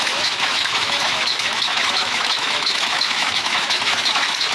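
Antique hit-and-miss stationary gas engine running, its valve gear and linkages clattering with rapid, even ticking.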